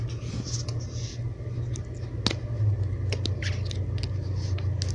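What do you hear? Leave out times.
Handling noise on a phone's microphone as a baby grabs and plays with it: scattered taps, clicks and rubbing over a low steady hum.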